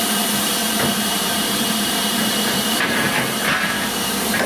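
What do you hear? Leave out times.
Steady hiss of steam from an LMS Black 5 steam locomotive at a standstill.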